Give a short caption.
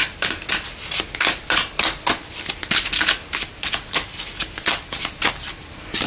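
Deck of tarot cards being shuffled and handled by hand.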